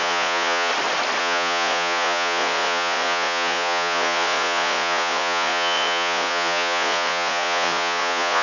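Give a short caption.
Shallow river babbling steadily over a pebble bed.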